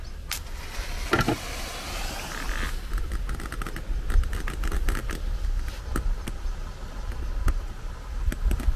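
Small campfire of dry twigs crackling, with many scattered sharp pops. A couple of knocks come before it, about a half and one and a half seconds in.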